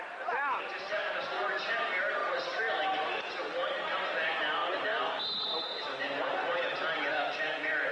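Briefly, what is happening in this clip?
Many people's voices in a gymnasium, talking and calling out over one another without a break, with a few short high steady tones standing out above them.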